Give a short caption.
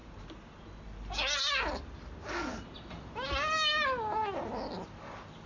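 Orange tabby kitten meowing.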